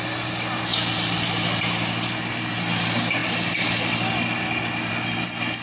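Outdoor ambience: a steady low hum under faint scattered ticks, with a short high whistled bird note near the end.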